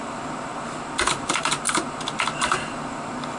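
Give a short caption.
Typing on a computer keyboard.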